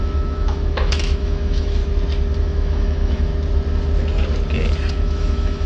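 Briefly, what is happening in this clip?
Steady low hum of shipboard machinery with a steady tone above it. A few short clicks and knocks of a pen, paper and clipboard being handled come at scattered moments.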